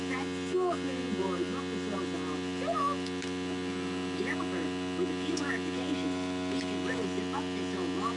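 Steady electrical hum made of several held tones, with faint short squeaky chirps scattered over it and a soft knock about half a second in.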